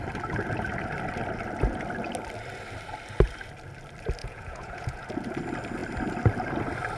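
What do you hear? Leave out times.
Underwater sound picked up through a GoPro's waterproof housing: a continuous dull, low rush of a scuba diver's regulator breathing and exhaled bubbles, swelling and easing, with several sharp clicks scattered through it.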